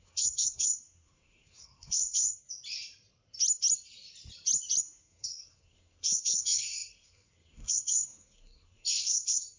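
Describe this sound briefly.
Sunbird calling.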